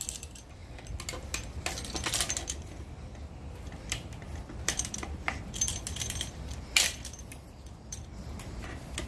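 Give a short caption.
Scattered metal clicks, clinks and short rattles of rear drum brake hardware being worked by hand with locking pliers, with springs and parts knocking against the steel shoes and backing plate as the parking brake cable is hooked into its lever arm.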